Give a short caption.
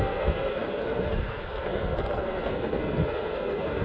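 A scooter riding along.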